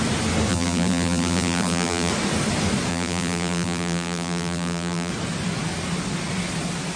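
Storm wind and heavy rain, a loud steady rush with wind noise on the microphone, cutting off suddenly near the end.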